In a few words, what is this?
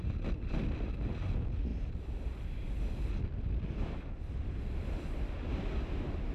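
wind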